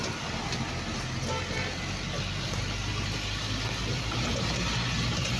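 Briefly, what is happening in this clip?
Motor vehicle engine running steadily with road and wind noise, heard from inside the moving vehicle.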